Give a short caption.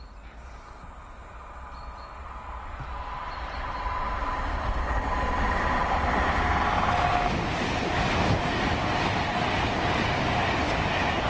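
A train approaching and passing on the main line.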